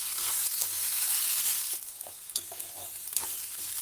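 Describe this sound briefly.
Okra and chopped onion sizzling in hot mustard oil in a steel kadhai over high heat, stirred and tossed with a metal slotted spoon that scrapes and clinks against the pan.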